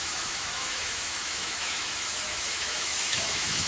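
Steam hissing steadily from the standing K160, a Victorian Railways K-class 2-8-0 steam locomotive.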